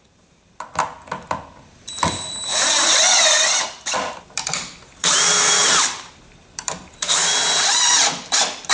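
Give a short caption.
DeWalt cordless drill with a self-centering bit, drilling pilot holes through the holes of an aluminium track into plywood.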